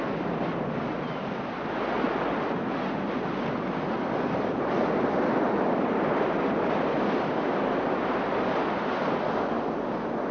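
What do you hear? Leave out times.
Sea surf breaking on a beach in a cold wind: a steady rushing that swells and eases a few times.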